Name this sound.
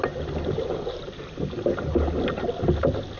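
paddling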